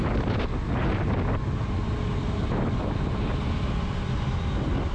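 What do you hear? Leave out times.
Motorcycle engine running on the move with heavy wind rush on the microphone.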